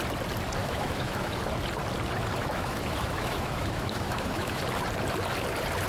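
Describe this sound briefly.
Waterfall: water falling and splashing steadily, a continuous rushing with no breaks.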